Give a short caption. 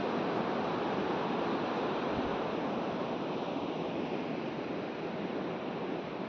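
Steady rush of the fast, rocky Beas river, a mountain torrent.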